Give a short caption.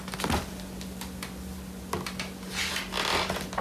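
Pages of a picture book being handled and turned.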